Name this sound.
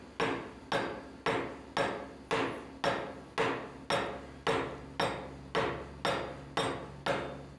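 hammer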